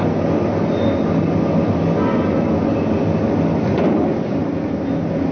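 Metal lathe running, with a steady mechanical drone from the spinning chuck and drive. One sharp click stands out about three and a half seconds in.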